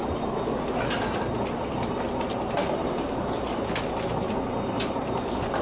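Steady rumble and rush of a fishing boat running at sea, engine and water noise together, with a few sharp clicks now and then.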